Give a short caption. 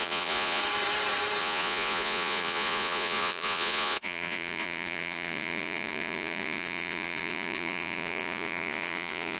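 Countertop blender running steadily with a full jar of creamy liquid, its motor giving a constant pitched whir.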